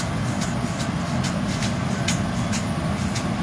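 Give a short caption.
Steady low roar of a glass studio's gas-fired furnace, glory hole and fans.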